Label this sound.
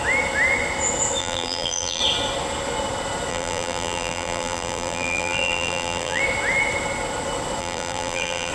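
bird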